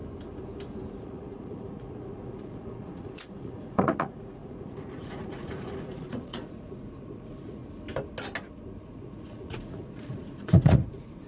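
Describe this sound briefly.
Cooking at a gas stove: scattered clinks and knocks of pots, a pan and metal utensils.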